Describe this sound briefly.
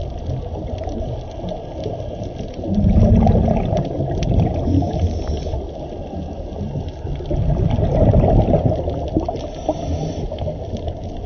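Scuba diver breathing through a regulator underwater.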